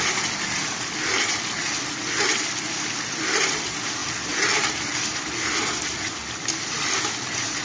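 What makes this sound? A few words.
simmering coconut milk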